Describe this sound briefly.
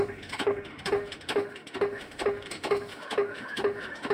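Hand-pumped hydraulic shop press being worked to press out a pivot pin.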